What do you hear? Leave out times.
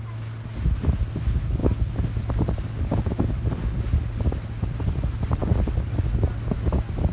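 Motorboat engine running with a steady low hum while towing, with gusty wind buffeting the microphone aboard the moving boat.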